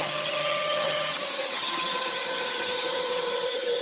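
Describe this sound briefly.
Vacuum cleaner running steadily, a loud motor whine over a wide rushing hiss.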